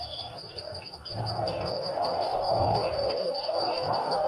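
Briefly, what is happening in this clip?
Forest ambience.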